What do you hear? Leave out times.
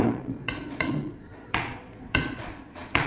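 Spoons clinking and knocking against dishes while people eat: about a dozen sharp, irregular clinks, each with a short ring.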